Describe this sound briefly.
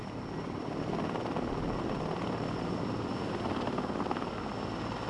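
Sikorsky S-64 Skycrane twin-turbine heavy-lift helicopter flying overhead: steady rotor noise with a high turbine whine.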